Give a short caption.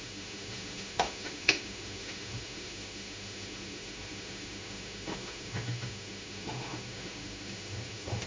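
Brief knocks and clatters of kitchen things being handled and set down on a wooden board and a baking tray, over a steady faint hiss.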